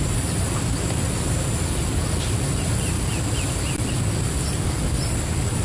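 Steady high-pitched insect drone over a low background rumble, with a quick run of about five chirps in the middle.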